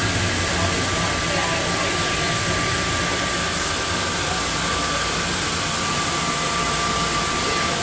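Atlanta airport Plane Train, a rubber-tyred automated people mover, running through its tunnel and pulling into the station. A steady rumble and hiss of the moving car, with a thin steady whine that stops about seven and a half seconds in.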